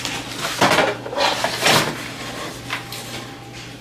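Cardboard box and its packaging being opened and handled as a Wi-Fi gateway is lifted out: several short rustles and scrapes of cardboard.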